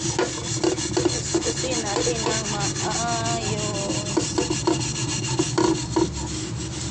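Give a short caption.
Steel wool scouring pad scrubbing the inside of a metal frying pan coated in cleaning foam: a steady rasping scrub.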